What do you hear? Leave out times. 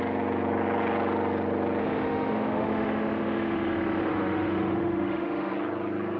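Aerobatic propeller plane's piston engine running at high power through aerobatic manoeuvres.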